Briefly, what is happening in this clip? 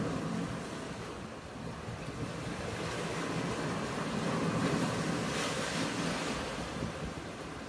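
Ocean surf.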